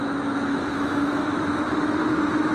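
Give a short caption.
Electric train accelerating toward the microphone. Its traction-motor whine rises slowly in pitch as the running noise grows steadily louder.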